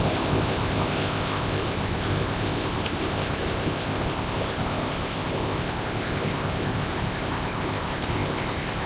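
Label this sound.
stream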